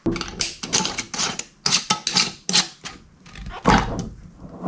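Metal screw bands and lids being handled on glass canning jars: a quick run of small clicks and clinks, then a louder knock a little before the end.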